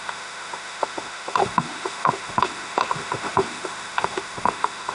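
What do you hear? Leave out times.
Footsteps and knocks of someone clambering over stream boulders: irregular sharp clicks and thuds in clusters, with a few quiet pauses. A faint steady hiss runs behind them.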